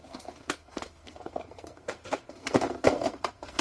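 Plastic DVD, game and VHS tape cases clicking and clattering against each other and the plastic storage tub as they are sorted by hand, busiest about three seconds in.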